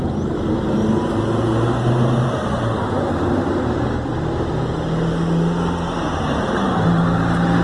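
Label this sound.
motor vehicle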